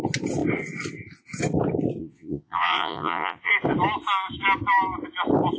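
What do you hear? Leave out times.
A man's voice muffled by the rubber facepiece of a Navy oxygen breathing apparatus, with breathing through the mask.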